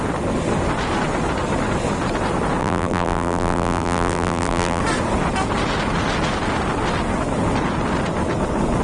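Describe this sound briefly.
Steady rush of wind on the phone's microphone at an open window of a moving bus, mixed with the bus's road noise.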